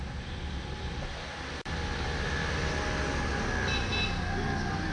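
Road traffic noise: vehicles running past with a heavy low rumble. The sound cuts out for an instant about two seconds in.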